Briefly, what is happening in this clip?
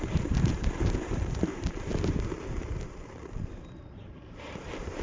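Hands squishing and kneading a wet sand-and-cement mix in a basin.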